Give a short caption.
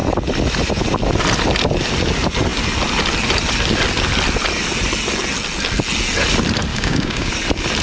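Mountain bike riding a rough dirt trail, with wind rushing over the microphone and a steady run of rattles and knocks from the bike over the ground.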